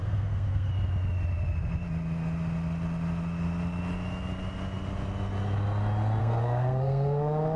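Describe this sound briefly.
Motorcycle engine heard from the rider's seat over wind rush.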